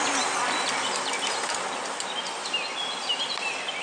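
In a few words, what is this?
songbird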